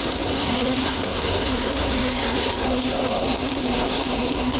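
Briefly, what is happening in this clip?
Stick-welding arc of a 7018 electrode laying the capping pass on an overhead plate joint.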